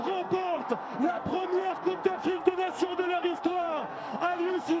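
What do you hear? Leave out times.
Excited shouting in celebration of the winning penalty.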